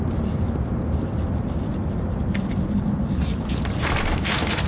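Low steady background hum, then from about four seconds in a large newspaper rustles and crinkles loudly as it is handled.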